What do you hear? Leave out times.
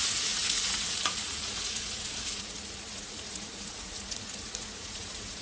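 Onion-tomato masala sizzling in hot oil in an iron karahi while a wooden spatula stirs it, with scattered small pops.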